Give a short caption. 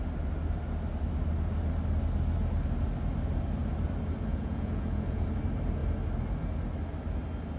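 Scania CNG city bus's engine and drivetrain running under way, heard inside the passenger cabin.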